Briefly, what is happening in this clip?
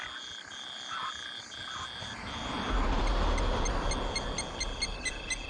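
Chorus of frogs calling: a steady high trill broken by short gaps.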